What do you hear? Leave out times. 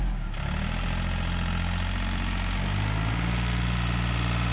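John Deere 5036 EN tractor's diesel engine running steadily under load, pulling a cultivator through the soil.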